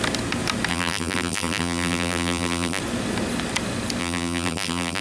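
Handling noise from a handheld camera: a quick run of sharp clicks and taps in the first second and a half, then a few single clicks, over a steady low hum.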